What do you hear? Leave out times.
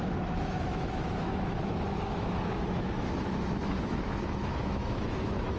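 Sodikart rental kart's four-stroke engine running at racing speed, heard onboard under heavy wind noise on the microphone; the engine note rises and falls gently with the corners.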